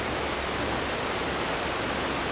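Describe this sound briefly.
Steady rushing of flowing water.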